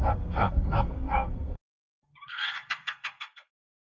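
A man laughs in a few short pulses, which stop abruptly. After a brief silence comes a rapid run of chattering, cackling pulses that slow and fade, and the same run starts again near the end.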